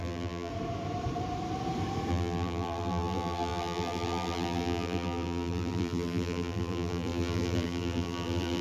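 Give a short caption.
Red DB Regio electric multiple unit (Bombardier Talent 2) rolling along the platform and passing close by. Whining tones glide in pitch over the rumble of the wheels, and the sound grows louder as the train draws level.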